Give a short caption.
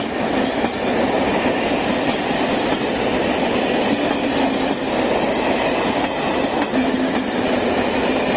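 A train running along the track.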